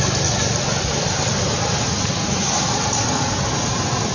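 Steady low background rumble, with no clear calls or distinct events.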